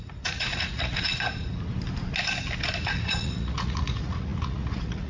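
Metal hand tools clinking on the cylinder head bolts of a Honda B18C engine as they are undone, in two short flurries of ringing clinks and a few fainter ones near the end, over a steady low hum.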